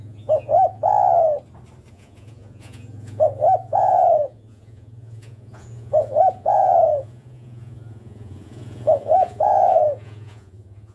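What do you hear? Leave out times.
Spotted dove cooing, a call the title gives as a female calling for a male.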